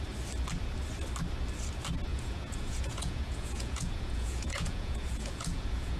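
Pokémon trading cards being flipped through one at a time in the hands, each card slid off the stack with a short sharp click, about eight in all at an uneven pace, over a steady low hum.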